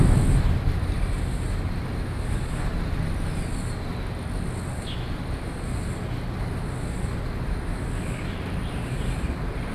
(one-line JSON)
{"title": "Shimen, New Taipei City - Under the highway viaduct", "date": "2012-07-11 06:33:00", "latitude": "25.30", "longitude": "121.58", "altitude": "7", "timezone": "Asia/Taipei"}